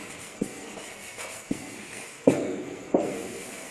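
Marker pen writing on a whiteboard: about four short taps of the tip against the board, the two loudest in the second half.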